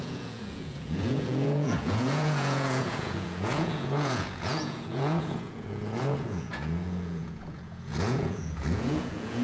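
Toyota 2JZ inline-six in a BMW E46 M3 drift car revving hard while drifting, its pitch rising and falling many times in quick succession, loudest about one and a half seconds in.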